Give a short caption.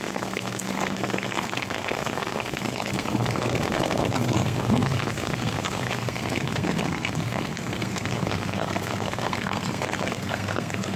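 Steady rain falling on wet paved ground and foliage, a continuous hiss of drops.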